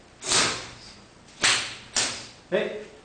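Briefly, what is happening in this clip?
Open-hand slaps and strikes on a karateka's bare back, shoulders and arms during Sanchin kitae conditioning: about six sharp smacks at irregular intervals. Mixed in are forceful hissing exhalations of the Sanchin breathing and a short grunt with the last hit.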